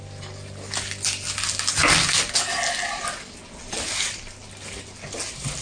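Fresh bok choy handled and set down on a wooden cutting board: leaves rustling and crinkling, with a few light knocks on the board. The loudest handling comes about two seconds in.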